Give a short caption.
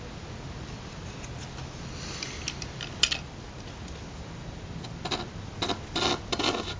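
A hand scoring tool scraping along a thin styrene sheet against a wooden straightedge, scoring it so it can be snapped: a few light clicks.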